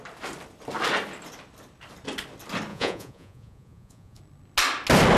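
Knocks and scuffs of a soldier moving about with gear in a bare concrete room, then about five seconds in an 84 mm AT4 CS confined-space anti-armour launcher fires: a short crack followed at once by a very loud blast whose noise carries on.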